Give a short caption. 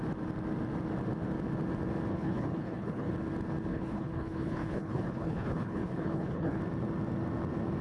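A 2003 Kawasaki ZX-6R 636's inline-four engine running at steady cruising revs, with heavy wind rush on the helmet microphone.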